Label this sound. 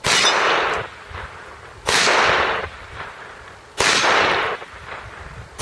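pistol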